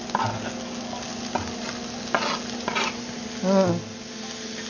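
Onions, garlic and oyster mushrooms sizzling in olive oil in a cast-iron skillet, as chopped mushrooms are scraped off a wooden cutting board with a knife and stirred in with a wooden spoon, giving a few sharp knocks and scrapes over the steady sizzle.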